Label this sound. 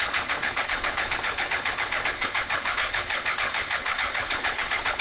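engine starter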